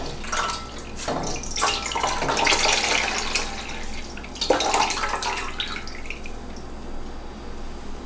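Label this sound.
dripping liquid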